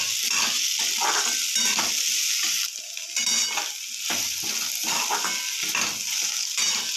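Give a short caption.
Okra stir-fry sizzling in a metal kadhai while a metal spatula scrapes and knocks against the pan in repeated stirring strokes, some with a short metallic ring.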